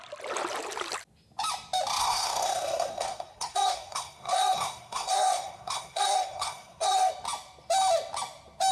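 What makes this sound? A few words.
otter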